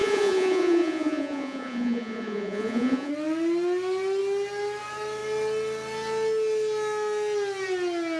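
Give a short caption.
Gasoline-powered B&N Mobil Directo BN52G siren sounding, really loud.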